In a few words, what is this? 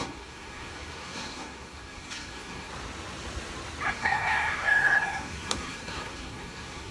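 rooster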